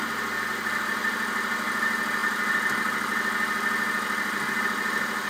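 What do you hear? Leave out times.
Benchtop milling machine (Sieg SX3.5 DZP) running.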